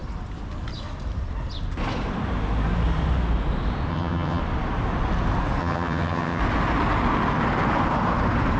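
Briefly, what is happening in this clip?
Small birds chirping repeatedly over a low steady hum.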